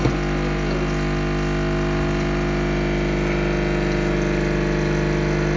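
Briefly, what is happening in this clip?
Gaggia Classic's vibratory pump buzzing steadily while it pushes water through the coffee to pull an espresso shot.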